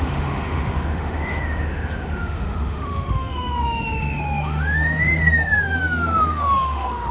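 A siren sounding in two slow wails, each rising quickly then falling slowly, then switching to a fast warbling yelp near the end, over a steady low rumble.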